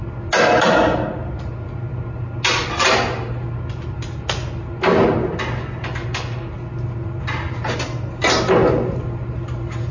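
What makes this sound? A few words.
metal clank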